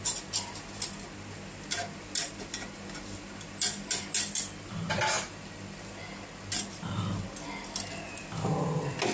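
Metal spatula and fork clicking and scraping against a frying pan in scattered light taps, as the egg wrapper and filling are worked in the pan.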